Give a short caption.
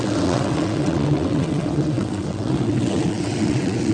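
A boat's engine running with a steady low hum, mixed with wind noise on the microphone.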